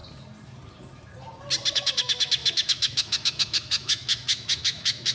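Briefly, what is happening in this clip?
Little spiderhunter singing.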